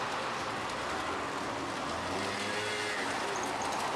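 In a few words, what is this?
scooter engine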